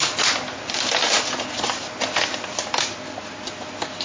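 Plastic packet of ground ginger crinkling and clicking as it is picked up and opened. It gives a quick, irregular run of sharp crackles that thins out towards the end.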